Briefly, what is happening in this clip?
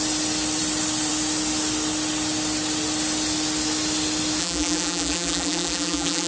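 Graco FinishPro HVLP 9.5 turbine paint sprayer running with a steady whine while the spray gun hisses out paint.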